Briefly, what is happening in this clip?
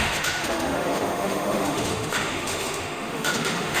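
Machinery of a fiber-cement-board painting line running: continuous conveyor and roller noise with scattered clacks and knocks.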